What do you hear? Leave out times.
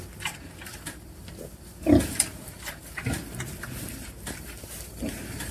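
Pigs grunting.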